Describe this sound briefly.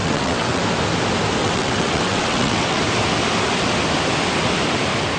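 Steady, loud rush of flowing water from a creek or waterfall.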